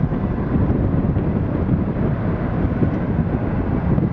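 Boeing 767-300ER's twin jet engines at takeoff power, a steady low rumble as the airliner rolls away down the runway, mixed with wind buffeting the microphone.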